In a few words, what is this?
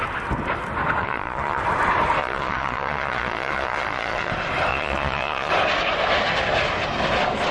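jet aircraft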